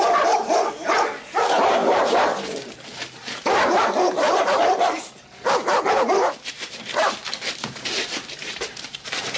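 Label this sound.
dog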